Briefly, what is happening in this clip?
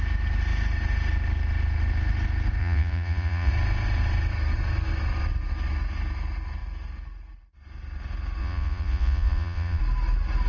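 Riding sound from a motorcycle at road speed, picked up by a camera mounted on the bike: steady engine and wind noise, heaviest in the low rumble.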